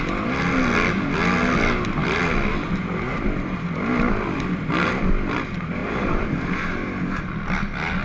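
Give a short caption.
Motocross dirt bike engine heard from on board, revving up and down with the throttle and gear changes.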